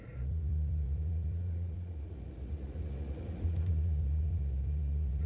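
Mercedes-Benz car's engine running steadily while driving, heard from inside the cabin. Its note dips briefly just after the start, then holds, rising a little about three and a half seconds in.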